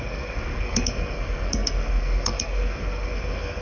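Computer mouse button clicked three times, less than a second apart, starting about a second in. Each click is a quick double snap of press and release. A faint steady hum lies underneath.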